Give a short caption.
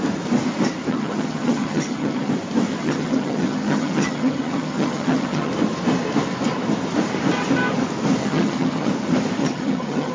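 Steam locomotive No. 85 Merlin, a GNR(I) three-cylinder compound 4-4-0, running at speed: a steady beat of exhaust and hissing steam over the rhythmic clatter of carriage wheels on the rails, heard close up from the first carriage.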